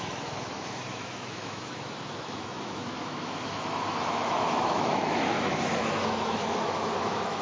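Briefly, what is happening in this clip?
Road traffic passing.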